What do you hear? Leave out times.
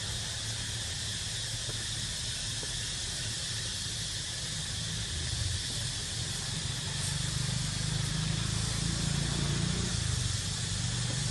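Steady high hiss of outdoor background noise over a low rumble.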